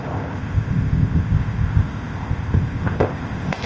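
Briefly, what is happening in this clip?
Three softball fastball pitches: each time a lighter click.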